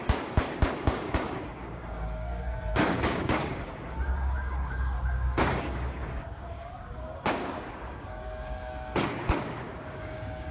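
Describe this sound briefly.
Emergency-vehicle sirens wailing steadily under a string of loud, sharp bangs like gunfire.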